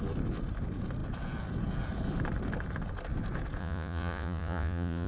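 Wind buffeting the microphone of a rider moving along a dirt trail on a Talaria Sting R MX4 electric dirt bike: a steady, low rumbling rush.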